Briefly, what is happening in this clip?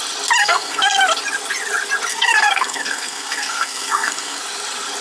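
Chicken pakodi batter pieces frying in hot oil, a steady sizzle.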